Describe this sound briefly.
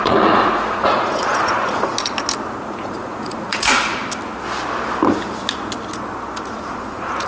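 A few sharp clicks and snaps as a driver bit is fitted and a Quik Drive collated-screw attachment is clipped onto an electric screwdriver.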